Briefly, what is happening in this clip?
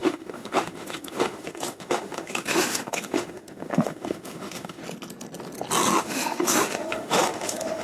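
Crispy fried macaroni snack (Bon Cabe Makaroni Krispi) being chewed close to the microphone.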